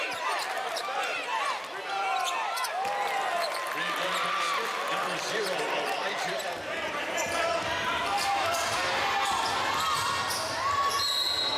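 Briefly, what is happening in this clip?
Live basketball game sound in a large gym: a basketball bouncing on a hardwood court, many short sneaker squeaks and crowd voices.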